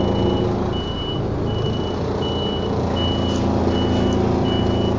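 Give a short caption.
A reversing alarm beeping in a steady, evenly spaced high tone, over a lorry's diesel engine running at low revs as it manoeuvres slowly.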